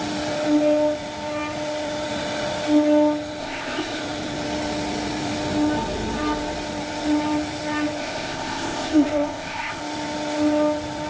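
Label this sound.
CNC router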